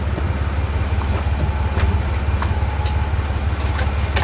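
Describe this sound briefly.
Fire engine's diesel engine idling steadily, heard from inside the apparatus, with scattered clanks and clicks of doors and equipment.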